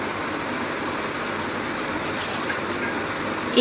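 Water poured from a plastic bottle into a measuring cup, a faint trickle over a steady background hiss.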